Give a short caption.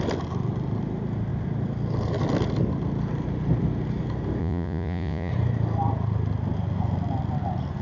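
Steady low rumble of engine and tyre noise from a vehicle driving along a road.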